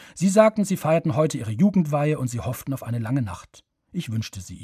untersuhl - feuerwehrhaus
Produktion: Deutschlandradio Kultur/Norddeutscher Rundfunk 2009